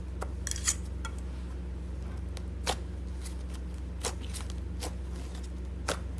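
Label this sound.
slime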